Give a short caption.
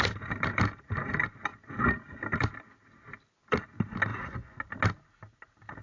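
Irregular rustling, knocking and scraping close to the microphone as a landing net is handled among bankside reeds and grass, with water sloshing as the net is worked in the river.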